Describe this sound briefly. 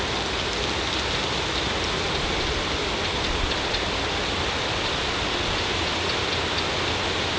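A steady, even outdoor hiss with no distinct events and a faint high-pitched shimmer running through it; no call or movement from the moose stands out.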